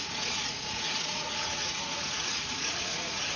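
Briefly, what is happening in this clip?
Sheep-shearing machine handpiece running steadily as its cutter clips through a sheep's fleece, a steady mechanical buzz with a constant whine.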